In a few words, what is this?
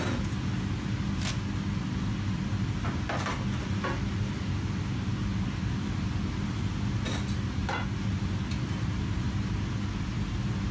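frying oil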